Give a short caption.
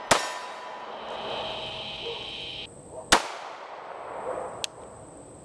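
Honor Defense Honor Guard 9mm compact pistol firing.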